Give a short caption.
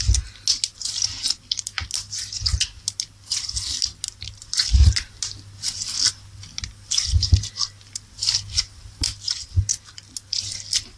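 Clear orange slime squeezed, folded and stretched in the hands, giving off many small irregular pops and clicks as air pockets burst, with a few dull thumps.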